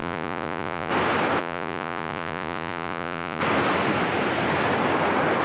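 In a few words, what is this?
ocean waves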